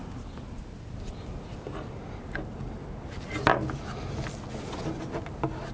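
Gloved hands working on a plastic prop part: scattered light taps and rubbing sounds, with a louder knock about three and a half seconds in.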